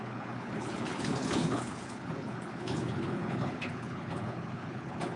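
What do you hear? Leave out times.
Water running from a kitchen tap into a stainless steel sink, splashing as a hand goes under the stream.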